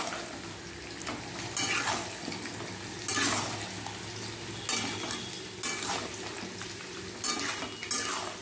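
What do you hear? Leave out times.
A metal spatula scraping and knocking against a metal wok as chilli chicken in sauce is stir-fried over a low sizzle.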